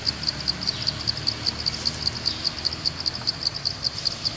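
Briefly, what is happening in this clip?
A steady, high-pitched chorus of chirping insects, pulsing rapidly and evenly.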